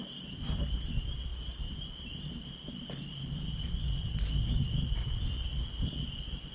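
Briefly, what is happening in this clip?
A steady, high-pitched chorus of small calling animals keeps up without a break.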